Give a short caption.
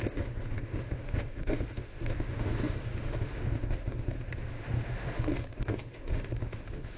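Mountain bike riding down a dirt forest trail: a steady wind rumble on the microphone, with tyres crunching over dirt and the bike rattling and knocking over roots and rocks.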